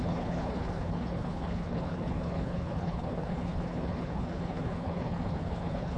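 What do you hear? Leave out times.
Steady flight-deck noise of a Boeing 737-800 in flight.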